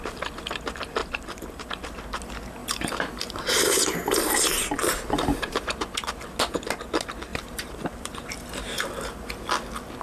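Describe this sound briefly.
Close-up mukbang chewing of grilled LA galbi beef short ribs and kimchi: many small wet clicks and smacks of the mouth.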